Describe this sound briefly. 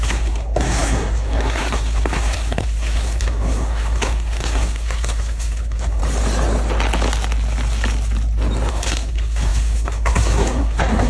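Hands squeezing and crumbling soft gym chalk coated in corn starch and holi powder.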